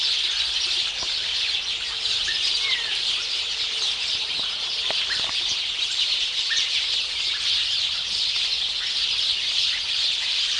Almeidinha, Guarda, Portugal - Evening Birds
Place: Almeidinha, Guarda, Portugal
Recorder: Olympus LS-P4
Situation:Birds chirping loudly on top of a tree in a portuguese village up north.
Recorded without any windshield, using the built-in 3 microphones of the recorder.